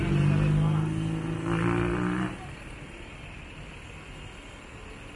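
A motor vehicle's engine running loud and steady close by. The engine sound falls away about two seconds in, leaving quieter traffic hum.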